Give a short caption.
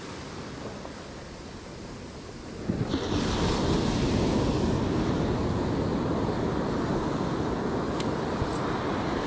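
Ocean surf washing up a sandy beach, with wind buffeting the microphone.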